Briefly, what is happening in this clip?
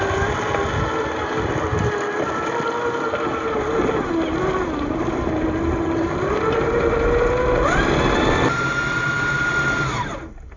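The electric motor and gearbox of a Traxxas TRX4 RC crawler whine as it climbs a loose gravel slope under load. The pitch wavers with the throttle, over crunching and scrabbling from the tyres.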